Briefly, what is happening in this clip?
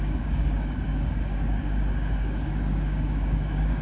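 Class 222 Meridian diesel multiple unit pulling out and accelerating away.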